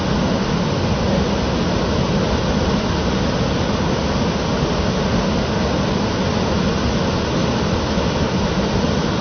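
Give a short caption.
Wide, stepped waterfall pouring over rock ledges into a pool: a loud, steady rush of falling water.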